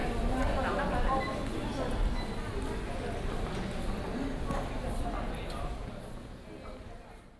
Zhunan Station, 苗栗縣竹南鎮 - Walk into the station
Walk into the station, Escalator